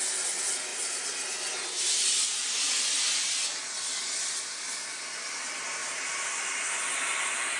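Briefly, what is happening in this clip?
Large gas melting torch flame burning with a steady loud hiss while heating sterling silver.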